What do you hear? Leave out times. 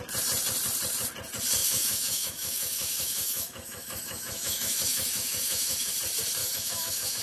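The drive of a belt-driven wood lathe runs steadily with a fast, even pulse while sandpaper hisses against the spinning wooden cylinder. The hiss breaks off briefly several times as the paper is lifted and shifted.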